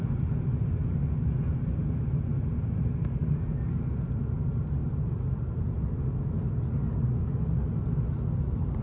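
Jet airliner climbing just after takeoff, heard inside the cabin: the engines and airflow make a loud, steady low rumble. It breaks off abruptly near the end.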